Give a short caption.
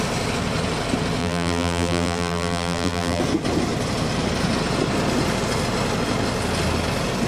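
Engine of a concrete mixer with a lift hoist running steadily, a loud continuous mechanical noise with a low hum under it.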